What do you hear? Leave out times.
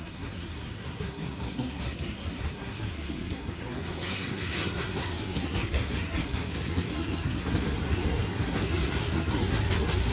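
Loaded freight cars of a rock train (open-top gondolas and hoppers) rolling past: a steady rumble of steel wheels on rail with clickety-clack over the joints.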